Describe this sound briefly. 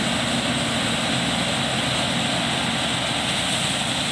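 New Holland TX36 combine harvester working in wheat.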